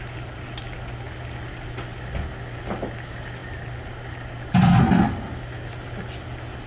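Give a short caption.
Beaten eggs frying gently in a nonstick pan: a faint, low sizzle over a steady low hum.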